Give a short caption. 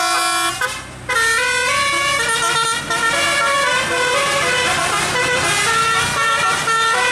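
Basuri telolet horn playing a long multi-note tune: a run of loud horn tones stepping up and down in pitch.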